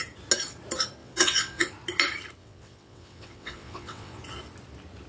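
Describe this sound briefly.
Metal fork and spoon clinking and scraping against a glass plate as spaghetti is twirled and eaten, in many short irregular clicks, with chewing between them.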